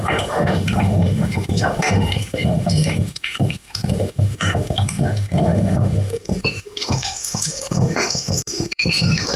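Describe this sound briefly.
Squid rings cooking in oil and spices in a steel pan, stirred with a wooden spoon: wet bubbling and spoon scraping with small irregular clicks.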